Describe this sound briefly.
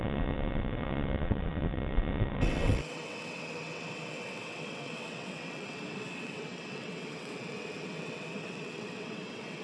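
Rotary plow feeder running.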